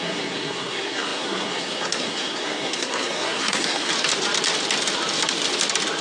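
Heavy rain falling steadily, with scattered sharp taps of drops striking a hard surface close by, most of them in the second half.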